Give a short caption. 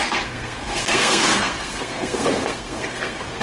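Brown kraft wrapping paper being torn and rustled off a gift box in a run of short bursts.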